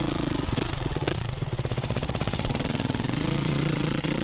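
Suzuki RM-Z450's single-cylinder four-stroke engine running under throttle with a steady pulsing note, the revs climbing near the end.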